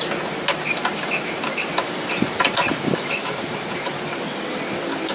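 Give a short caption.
Sparse, irregular light metal clicks and clinks as steel and friction clutch plates are fitted by hand into a Honda CM125T clutch basket, with a few sharper clicks standing out.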